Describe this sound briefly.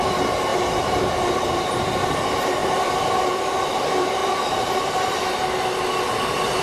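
Freight train of open box wagons hauled by a Class 66 diesel, rolling past in a steady loud rumble with several high ringing tones held throughout from the wheels on the rails.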